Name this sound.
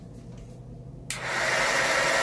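heat gun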